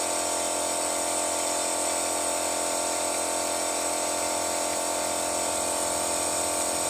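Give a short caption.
Engine-flushing machine's pump running steadily, a constant mechanical hum with a high whine, circulating flushing fluid through the engine.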